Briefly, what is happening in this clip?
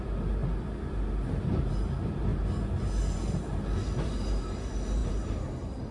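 Interior running noise of a Northern Class 150 diesel multiple unit: a steady low rumble of the train moving along the track.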